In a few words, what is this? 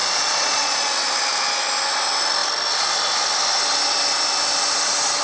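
miter saw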